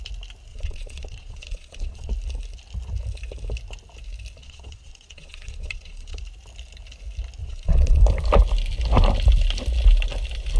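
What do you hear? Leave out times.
Sea water sloshing and bubbling around a camera mounted on a speargun at the surface, with a steady low rumble and scattered sharp knocks.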